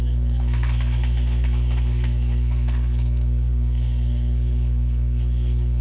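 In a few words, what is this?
hookah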